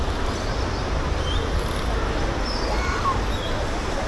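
Steady low rumble of wind on the microphone, with a few faint, short, high bird chirps scattered through it.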